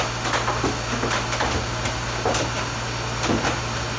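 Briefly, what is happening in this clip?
Footsteps coming down wooden stairs.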